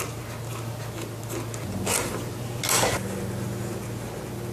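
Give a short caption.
Woodworking machines cutting walnut in turn: a jointer running steadily as a board is fed over it.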